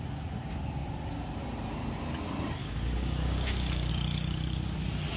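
Motor vehicle engine running amid street traffic, growing louder about two and a half seconds in and then holding a steady hum.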